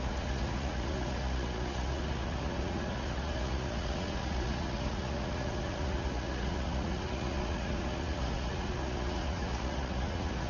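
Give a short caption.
Steady hum and noise of a large train-shed station with trains standing at the platforms, a machine-like drone under a hiss of ambience.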